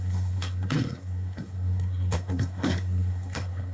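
Clicks and knocks of an AR-style rifle's parts being handled and taken apart on a plastic folding table, as the upper and braced lower are separated. Two sharper knocks come about one and three seconds in, over a steady low hum.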